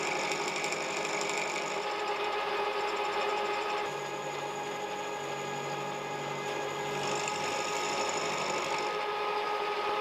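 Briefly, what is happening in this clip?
A milling machine's end mill cutting a slot into a metal blank.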